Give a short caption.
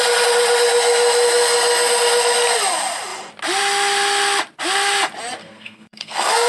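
WLtoys 16800 RC excavator's electric motors whining as the boom and bucket move.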